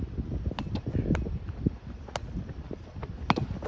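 Roundnet (Spikeball) rally: a string of short, sharp taps as the small rubber ball is hit by hand and bounces off the trampoline net, about six in four seconds. Low wind rumble on the microphone underneath.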